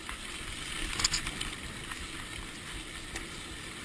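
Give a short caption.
Mountain bike descending a dirt trail: steady rumble of the tyres over the ground.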